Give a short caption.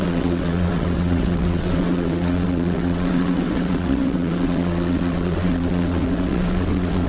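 Boat motor running at a steady speed, a constant low hum that does not change pitch.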